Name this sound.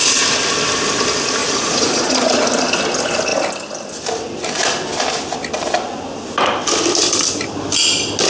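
coffee grinder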